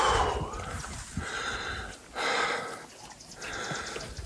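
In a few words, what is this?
breathing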